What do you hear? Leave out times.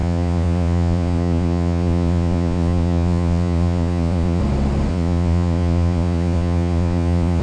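Piston engine and propeller of a single-engine high-wing light aircraft in flight, heard inside the cabin as a steady, unchanging drone.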